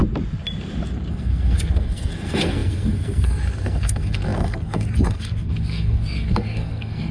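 Handling noise of a spinning rod and reel being worked from a kayak: a few irregular sharp clicks and knocks, the loudest about four and a half seconds in, over a steady low rumble.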